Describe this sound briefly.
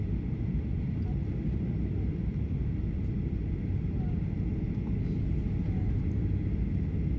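Steady cabin noise inside a Boeing 737-800 on approach through cloud: a constant low rumble of engines and rushing air, with a faint high steady tone above it.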